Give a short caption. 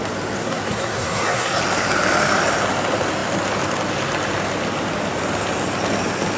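Hornby OO-gauge model of the Coronation Class locomotive Duchess of Sutherland running with its coaches: a steady whirr of the electric motor with the wheels rattling over the model track. It swells louder and eases off several times as the train passes close by on its laps of the layout.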